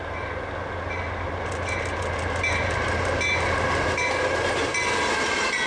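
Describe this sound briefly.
Norfolk Southern freight train's diesel locomotives approaching and passing, a steady low engine hum growing louder.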